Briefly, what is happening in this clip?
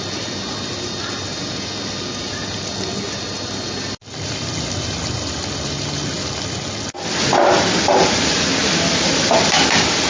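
Chicken pieces frying in oil in an aluminium pot.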